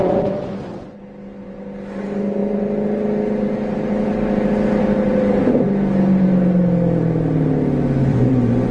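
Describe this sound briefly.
Maserati Quattroporte Sport GTS V8 exhaust accelerating hard through the gears, its pitch climbing and dropping with each shift.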